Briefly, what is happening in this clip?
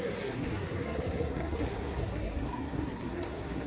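Steady outdoor street ambience: an even low rumble.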